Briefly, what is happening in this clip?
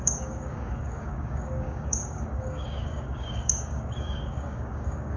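A steady, high, finely pulsing insect trill.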